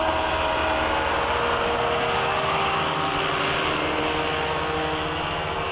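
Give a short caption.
Engine and propeller of a powered paraglider quad flying low past.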